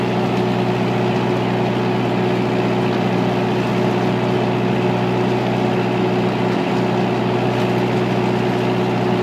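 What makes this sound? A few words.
boat engine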